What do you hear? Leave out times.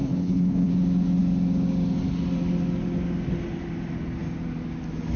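Inside an Alexander Dennis Enviro200 single-deck bus under way: the diesel engine drones under load, stepping in pitch as the automatic gearbox shifts.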